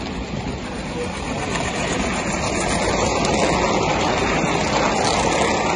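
Gauge 1 live-steam goods train rolling past close by: a steady rushing noise of the wagons running on the rails that grows louder as they go by, with light rapid ticking near the end.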